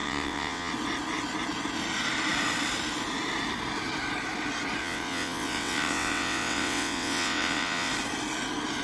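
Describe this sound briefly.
Handheld gas blowtorch burning with a steady hiss, its flame played over a motorcycle fork's outer tube to heat it evenly before the bushings and seal are fitted.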